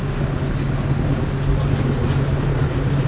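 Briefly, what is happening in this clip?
Heavy truck's diesel engine running, its pitch rising and falling as the engine speed changes.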